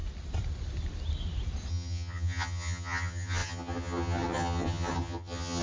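Irregular crunching and crackling over a low rumble, growing louder from about two seconds in and breaking off sharply near the end.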